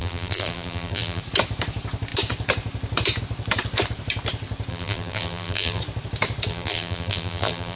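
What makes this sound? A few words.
machete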